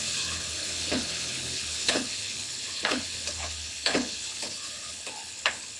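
Chopped tomatoes, onions and green chillies sizzling in a frying pan as they are stirred, with a sharp scrape of the spatula against the pan about once a second over the steady sizzle.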